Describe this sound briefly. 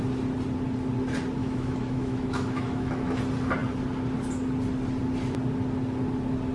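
A steady low hum with a constant pitch, with a few faint clicks and taps scattered over it.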